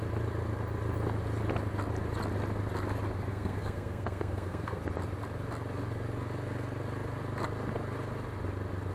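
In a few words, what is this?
motorcycle engine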